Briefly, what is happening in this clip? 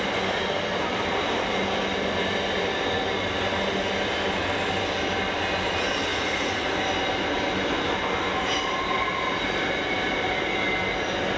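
Container wagons of a long intermodal freight train rolling steadily through a tight curve, the wheels squealing against the rails in thin high tones over the rumble of the train.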